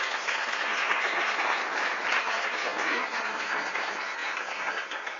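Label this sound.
applause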